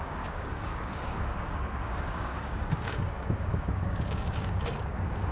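Soft handling noises and a few light knocks as a felt insulation blanket is pulled out of a wooden beehive, over a steady low background rumble. A bird chirps three times near the start.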